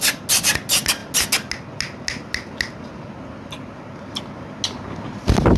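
Ringneck parrot's beak scraping and clicking at a bedsheet. A quick run of sharp clicks, about four a second, fades out after about three seconds, and a few faint clicks follow. One louder thump comes near the end.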